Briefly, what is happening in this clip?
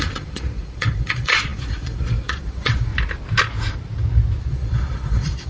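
Remax AlloyBuds M2 aluminium-alloy earbud charging case being handled and slid open.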